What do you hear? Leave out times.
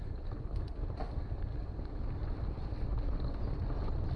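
Wind buffeting the microphone of a camera on a mountain bike ridden fast over a grassy trail, with a low rumble that grows a little louder as the bike picks up speed.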